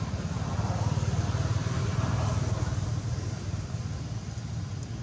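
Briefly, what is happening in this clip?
Steady low rumble with an even hiss: outdoor background noise.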